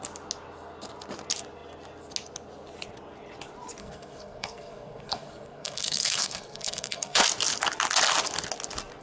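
A trading-card pack wrapper crinkles and tears for about three seconds, most sharply about seven seconds in. Before that come scattered light clicks of cards being handled.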